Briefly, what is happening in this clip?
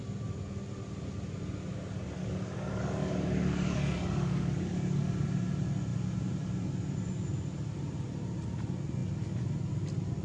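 Road traffic: a steady engine rumble with several motor vehicles passing, each rising and falling in pitch as it goes by.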